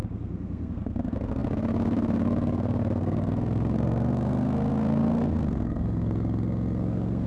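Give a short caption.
Triumph Scrambler 1200 XC's 1200 cc parallel-twin engine from the rider's seat, running steadily.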